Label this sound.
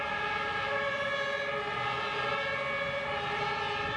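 siren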